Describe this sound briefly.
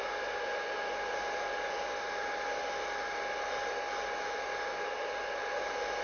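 Hair dryer running steadily: an even rush of blown air with a steady whine and a fainter overtone above it.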